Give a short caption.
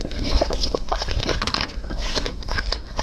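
A German Shepherd biting, tearing and chewing a roasted leg of meat on the bone, picked up close by a microphone. It makes a constant run of wet, irregular crunches and smacks.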